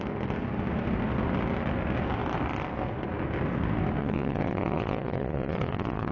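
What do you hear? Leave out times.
Long March 8 rocket's kerosene-fuelled first-stage engines and two side boosters heard during ascent: a steady low rumble with a crackling edge.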